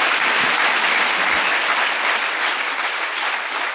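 Audience applauding, a dense patter of many hands clapping that steadily fades away.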